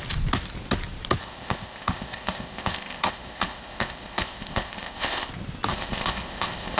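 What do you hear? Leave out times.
Wooden pestle pounding in a clay mortar.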